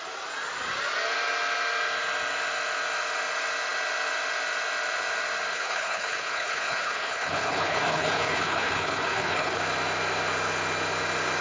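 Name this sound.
milling machine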